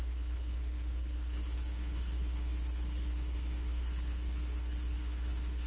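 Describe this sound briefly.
Steady electrical mains hum with a fainter steady tone above it, and a few faint computer keyboard clicks.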